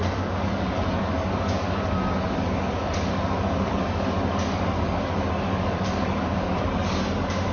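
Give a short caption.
Diesel engine of a Komatsu PC650 tracked material handler running steadily while its clamshell grab waits over the hopper.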